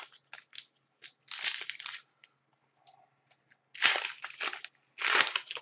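Hands crinkling and tearing open the wrapper of a trading card pack, in three rustling bursts, with light clicks and taps of cards being handled in between.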